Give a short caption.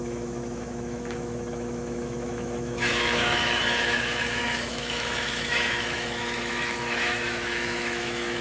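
Whitney thickness planer running with a steady motor hum, its cutterhead planing boards with a loud rushing noise.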